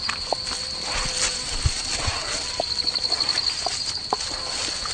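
A night insect trilling steadily at one high pitch, with scattered soft ticks and crunches of a Tasmanian devil chewing on a wallaby carcass.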